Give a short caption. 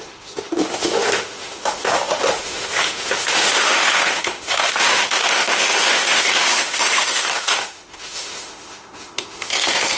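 Ice cubes clattering and clinking as they are tipped from a plastic ice container into a ceramic mug, in repeated runs with short pauses.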